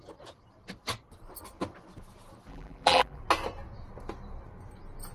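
A lunchbox's clip-on lid latches click open, then a stainless steel tray clatters and knocks on a wooden board, with the soft rustle of a flatbread being laid in. The loudest clatter comes a little past the middle.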